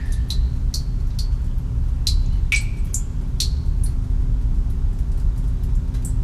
Soundscapes > Other
Drain Tunnel Water Drips and Breathing Resonance – Ganghwa Gwangseongbo
Recorded at Gwangseongbo, Ganghwa Island, Korea. A small concrete drain passage where outside ambience leaks in, water droplets create an irregular rhythmic pattern, and occasional low-frequency resonances emerge from deeper inside the drain, sometimes resembling a distant “breath”.
resonance, ambience, concrete, tunnel, storm-drain, drain, ganghwa, field-recording, subterranean, korea, water-drips